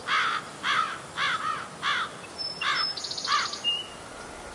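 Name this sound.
bird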